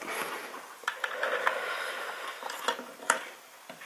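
Light handling noise of cables being plugged in and a small device being handled: several short sharp clicks, the clearest a little after three seconds, over faint rustling.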